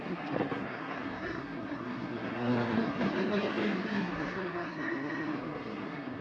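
Engines of a formation of aerobatic display aircraft droning overhead, loudest about two and a half seconds in, with the pitch falling slightly as the planes pass. Wind knocks on the microphone at the start.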